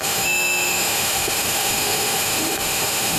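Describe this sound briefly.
Lego container crane test rig running its motorised lifting cycle: a steady high whirring of small motors and gearing, with scattered clicks and two short high beeps.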